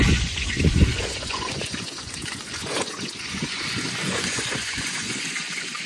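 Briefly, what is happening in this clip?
Hot oil sizzling and crackling as chebureks deep-fry.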